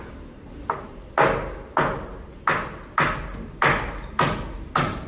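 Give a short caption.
Hammer driving nails into wooden purlins on roof rafters: sharp, ringing blows.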